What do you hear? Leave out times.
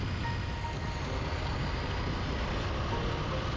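Adventure motorcycle riding along a gravel dirt track: the engine running steadily under a constant rush of wind and tyre noise.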